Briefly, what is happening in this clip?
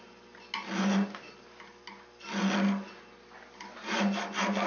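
Round rasp filing a spiral groove into a wooden spindle by hand: three single strokes.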